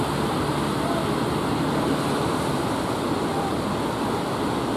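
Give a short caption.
Steady rush of surf and breaking waves at a river mouth, with wind on the microphone.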